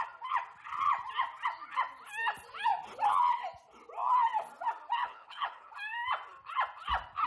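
A person laughing hysterically in high-pitched, squealing bursts, one right after another.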